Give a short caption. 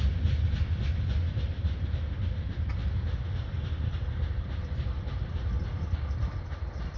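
CSX freight train of tank cars rolling past.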